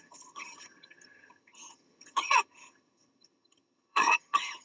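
Sleepy baby fussing: one short cry that rises in pitch about halfway through, then two brief coughing cries near the end.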